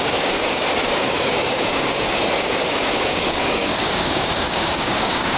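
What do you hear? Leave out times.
Whitewater river rapids rushing, a steady churn of water with no break.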